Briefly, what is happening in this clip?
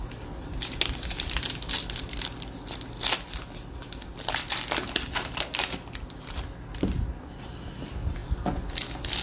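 Foil wrapper of a 2020 Bowman baseball card pack crinkling and tearing as it is pulled open by hand.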